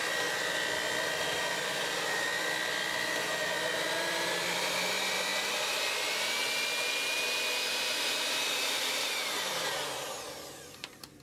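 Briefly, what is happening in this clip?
Electric hand mixer running with its beaters in thick cream soap paste: a steady motor whine that dips and wavers in pitch as the load changes.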